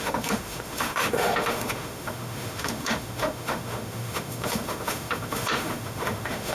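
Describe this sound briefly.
Irregular metal clicks and taps of a hand tool working the bolt of the exhaust clamp that joins the heater boxes.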